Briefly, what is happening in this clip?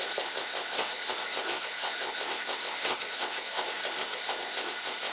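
Sharp XE-A107 cash register's built-in receipt printer printing a long end-of-day Z report, a steady mechanical whirr laced with rapid clicks as the paper feeds out line by line.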